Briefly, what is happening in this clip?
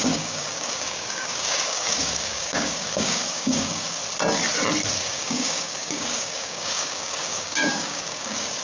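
Mutton liver masala sizzling in oil in a metal kadai, at the last frying stage when it is ready.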